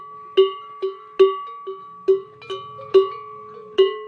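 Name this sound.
camel bell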